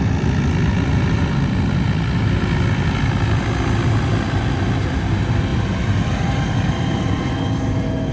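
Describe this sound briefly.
SAB Goblin Kraken 580 electric RC helicopter in flight: steady rotor-blade chop and motor whine, the pitch of the whine dipping and rising again several times as it manoeuvres.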